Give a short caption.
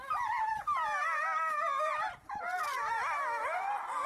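Grey wolves howling in chorus: many overlapping howls that rise and fall in pitch and run on without a break. The pack is answering a keeper's call.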